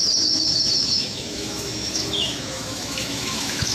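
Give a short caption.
A small bird chirping in the background.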